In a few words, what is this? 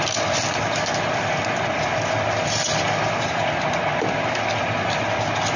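LED strip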